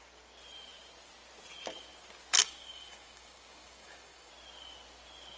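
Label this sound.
air rifle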